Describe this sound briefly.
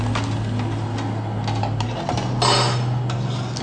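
Light clinks and clatter of metal utensils and a metal baking tray on a hard tabletop, with baking paper rustling as it is handled.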